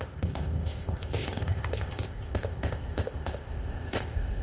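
Typing a password on the keyboard of a late 2009 white unibody MacBook: a run of irregularly spaced key clicks, a few sharper than the rest.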